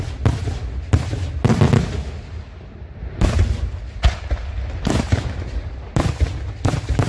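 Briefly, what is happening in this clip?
Daytime fireworks.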